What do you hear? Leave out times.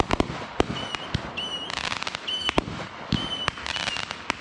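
Aerial fireworks firing in quick succession.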